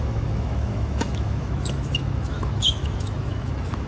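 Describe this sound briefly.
Tennis ball hit back and forth in a rally on a hard court.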